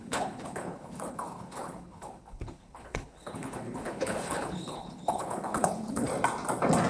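Table tennis ball clicking off paddles and the table in quick, irregular exchanges during rallies, with more ball clicks from a neighbouring table.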